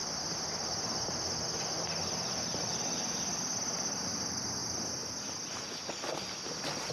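A steady, shrill chorus of singing insects with a fast pulse. Near the end, footsteps start swishing through tall grass.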